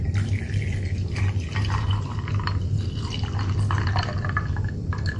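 Peach iced tea poured in a stream into a tall glass over ice cubes, splashing and trickling as the glass fills.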